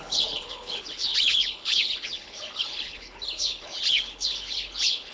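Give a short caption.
Farm ambience: a dense, continuous chorus of small birds chirping rapidly, with chickens clucking now and then.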